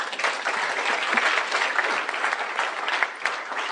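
Audience applauding, many hands clapping steadily in a lecture hall.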